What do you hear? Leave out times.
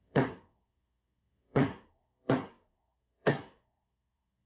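Tack hammer striking a hard painting panel covered in wet acrylic paint, about sixteen sharp separate knocks at uneven intervals.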